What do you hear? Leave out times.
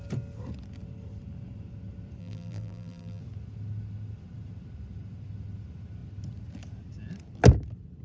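St. Bernard Catholic Church bell tolling for noon, heard from inside a car.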